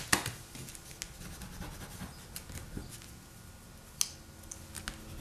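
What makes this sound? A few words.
wax crayon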